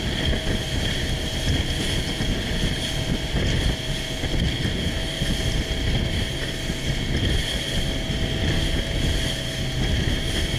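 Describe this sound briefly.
Motorboat running at speed over open sea: a steady engine drone mixed with water rushing and splashing against the hull, and wind buffeting the microphone. A couple of louder brief thumps stand out now and then.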